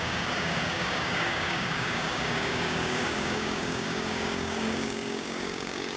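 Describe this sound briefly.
Boeing 747-400's four General Electric CF6-80C2 turbofan engines heard as the airliner lands.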